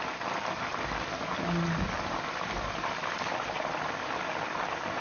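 Whole quails deep-frying in hot oil in a pan: a steady sizzle of bubbling oil, with a single sharp click about three and a half seconds in.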